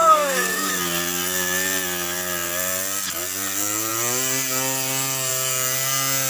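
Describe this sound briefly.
Yamaha RX-Special two-stroke motorcycle engine revving hard while hauling a load of teak logs.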